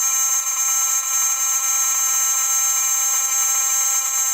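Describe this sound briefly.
Sieg SX2P mini mill cutting an aluminium block with an end mill: a steady, high-pitched whine from the spindle and cutter.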